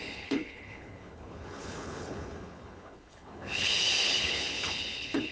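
A woman's audible breathing during a Pilates stretch: a soft breath in the first half, then a long, breathy exhale starting about three and a half seconds in, the breath out that goes with pressing the reformer carriage out.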